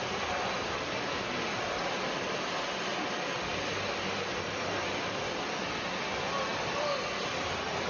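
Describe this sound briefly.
Three DJI drones, a Mavic Pro, a Phantom 4 Pro and an Inspire 2, hovering together, their propellers making a loud, steady buzz.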